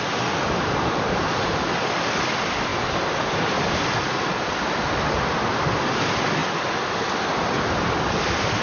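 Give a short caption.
Choppy Black Sea surf breaking and washing up the shore.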